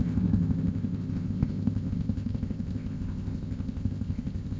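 ATV engine running steadily with a low-pitched rumble, heard close up from the rider's seat.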